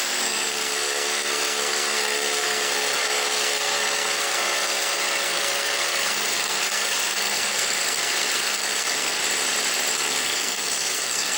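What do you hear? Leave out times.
Corded hammer drill boring an anchor hole into old, hard concrete.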